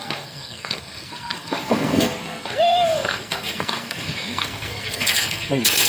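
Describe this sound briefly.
Voices of a group of people calling out.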